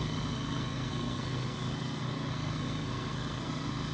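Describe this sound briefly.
Steady drone of an engine running at idle, holding several unchanging tones throughout.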